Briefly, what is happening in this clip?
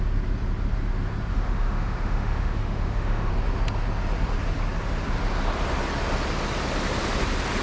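Tow truck's engine running as the loaded truck moves slowly, a steady low drone with road and tyre noise.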